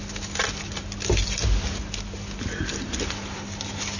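Brush dabbing and smearing thick two-part mould silicone over a model: soft, irregular wet scratches and sticky clicks, a little louder about one and a half seconds in.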